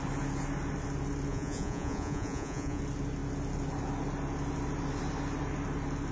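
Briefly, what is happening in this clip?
Diesel bus engine idling steadily, heard from inside the passenger saloon.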